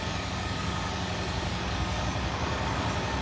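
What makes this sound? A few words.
locomotive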